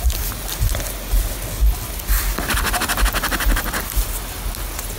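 Coin scratching the silver coating off a scratch card, faint, in short rubbing strokes with a few light clicks and a quicker run of scratching about halfway through.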